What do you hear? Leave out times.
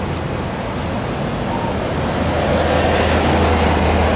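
A car passes.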